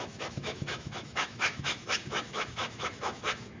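Hand-squeezed rubber bulb air blower pumped rapidly, about six sharp puffs of air a second, blowing dust off an exposed DSLR sensor.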